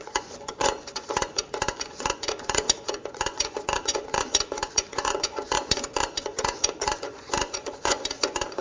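Rear drum brake star-wheel adjuster being turned with a brake adjuster tool through the backing plate, its spring-loaded lock lever clicking over the star wheel's teeth in a rapid, irregular run of clicks. The clicking is the sign that the adjuster is turning in the right direction, spreading the shoes out toward the drum.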